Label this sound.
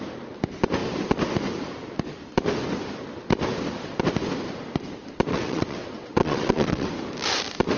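fireworks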